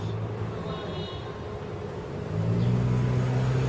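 Street traffic noise with a motor vehicle's low engine hum, which fades and then comes back louder about two-thirds of the way through.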